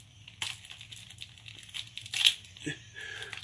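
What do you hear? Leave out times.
Plastic shrink wrap on a Blu-ray case crinkling and tearing in short, scattered crackles as it is picked and peeled off in small pieces.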